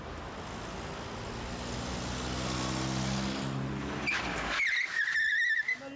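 A car approaching, its engine and road noise growing louder, then tyres squealing in a wavering high pitch for about the last second and a half as it brakes hard to a stop.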